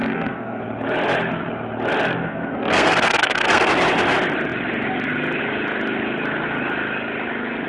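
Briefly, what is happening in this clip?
Two small ATV engines, a 70 cc and a 250 cc, running hard under load as they pull against each other in a tug of war.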